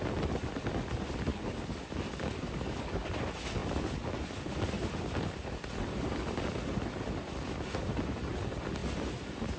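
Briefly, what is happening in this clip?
Passenger train running at speed, heard from an open coach window: a steady, loud rush of wind buffeting the microphone mixed with the rumble of the wheels on the rails.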